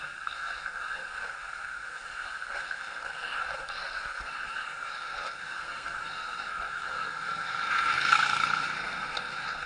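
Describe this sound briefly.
Steady whirring hum of a bicycle ride on a paved lane.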